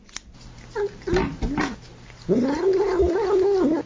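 Two sharp clicks near the start, then a long-haired cat's growly moaning calls while it eats a lickable treat from a tube: a few short bending calls, then one long call of about a second and a half. This is the grumbling of a hungry, 'hangry' cat at its food.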